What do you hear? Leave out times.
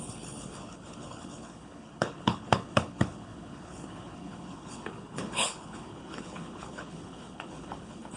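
A hand rubbing a dog's belly fur, a soft rustling.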